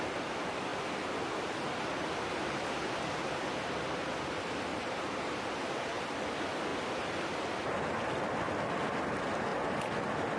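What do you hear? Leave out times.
A river in flash flood.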